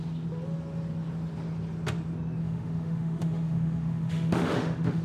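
Steady low hum of commercial kitchen equipment, with a few light knocks and a short rustling burst near the end as naan dough is patted out by hand on a floured steel counter beside the tandoor.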